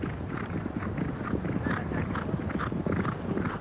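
Hoofbeats of galloping racehorses on turf, a steady rhythm of hoof strikes a few times a second.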